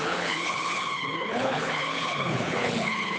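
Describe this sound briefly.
Chevrolet Chevette doing smoky donuts: the tyres squeal without a break while the engine revs rise and fall again and again.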